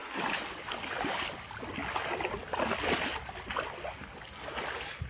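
Someone wading through shallow marsh water: uneven sloshing and splashing in surges with each stride.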